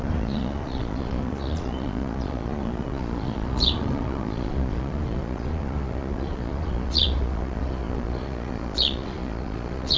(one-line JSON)
{"title": "Nebraska City, NE, USA - Train", "date": "2013-05-15 14:00:00", "description": "Recorded with Zoom H2. Recordings from Nebraska City while in residence at the Kimmel Harding Nelson Center for the Arts in Nebraska City from May 13 – May 31 2013. Source material for electro-acoustic compositions and installation made during residency.", "latitude": "40.67", "longitude": "-95.85", "altitude": "312", "timezone": "America/Chicago"}